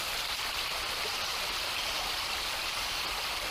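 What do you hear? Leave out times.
Shallow river water running steadily over a riffle.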